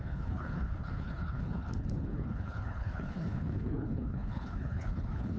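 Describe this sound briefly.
A huge flock of snow geese calling all at once: a dense, unbroken chorus of high honks, almost deafening.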